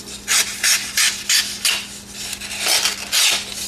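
An Axial Knives Shift OTF's MagnaCut tanto blade slicing through a sheet of paper in a series of short, crisp cuts, about seven strokes with brief gaps between them.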